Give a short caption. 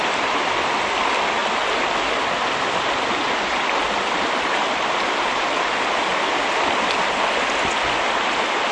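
Small stream running over a shallow riffle into a pool: a steady, even rush of water.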